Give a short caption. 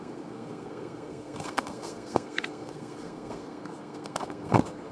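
Steady low hum of room noise.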